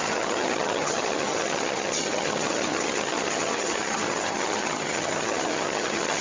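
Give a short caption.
Freight cars of a long mixed freight train rolling past at speed: a steady rumble and rattle of steel wheels on rail, with occasional clicks over rail joints.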